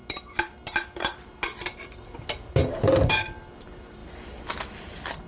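Metal spoon knocking and scraping against a glass mixing bowl to get out the last of a walnut filling: sharp clinks with a short glassy ring, about three a second. About two and a half seconds in comes one louder clunk, then soft rubbing as hands spread the nut filling over phyllo dough.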